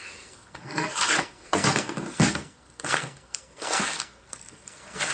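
Steel jig plates and a locking C-clamp being handled on a steel welding jig: a series of metallic clanks and scrapes, about one a second, with one sharp click about two and a half seconds in.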